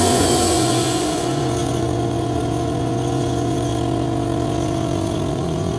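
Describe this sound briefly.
1987 Wood-Mizer LT40 portable bandsaw mill sawing a spalted maple log: the engine runs steadily under load with the hiss of the band blade cutting wood.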